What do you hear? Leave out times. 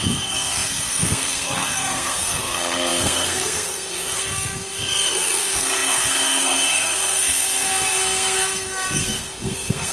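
Radio-controlled model helicopter flying, its motor and rotor whine rising and falling in pitch as it manoeuvres.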